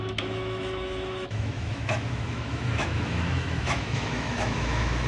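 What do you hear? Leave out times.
Canon G4100 inkjet printer running a colour copy: its mechanism whirs with many small clicks as the page is fed and printed.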